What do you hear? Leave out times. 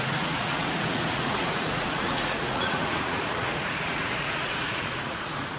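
Steady outdoor background noise with a low hum.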